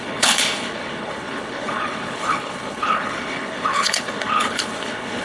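A single shot from a Daystate Wolverine pre-charged air rifle: one sharp crack about half a second in. Faint bird chirps follow, then two sharp clicks near the end.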